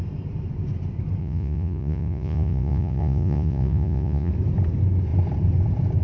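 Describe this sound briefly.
Car cabin noise while driving slowly.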